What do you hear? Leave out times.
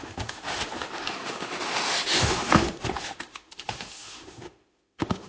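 Unboxing handling noise.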